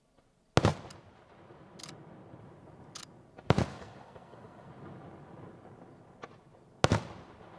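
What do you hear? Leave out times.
Aerial firework shells bursting at a distance.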